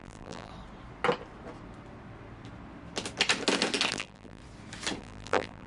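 A deck of tarot cards being shuffled by hand. There is a single sharp tap about half a second in, a rapid flurry of card clicks lasting about a second from two and a half seconds in, then two more taps near the end.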